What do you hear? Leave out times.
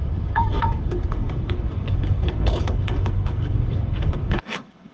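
Irregular sharp metallic clinks with a short ring, from steel tools and rebar knocking on the concrete-block wall during block-laying, over a steady low rumble.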